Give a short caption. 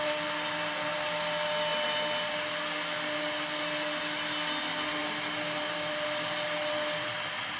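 1512 three-spindle CNC wood turning lathe cutting three spinning wooden blanks into stair spindles: a steady hiss of the cutters shaving wood over a steady motor whine.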